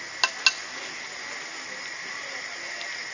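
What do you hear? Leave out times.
Campfire crackling, with a handful of sharp irregular pops and knocks as the burning wood is tended, over a steady high hiss.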